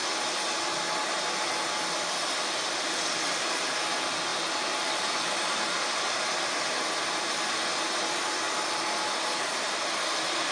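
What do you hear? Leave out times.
Lockheed C-5M Super Galaxy's General Electric CF6-80C2 (F138) turbofan engines running: a steady, even rush of jet noise with a constant whine over it.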